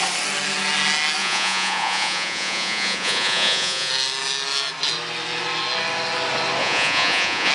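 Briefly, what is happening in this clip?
Several racing go-kart engines at full throttle as the karts lap the circuit, their overlapping engine notes rising and falling in pitch as they accelerate, brake and pass by.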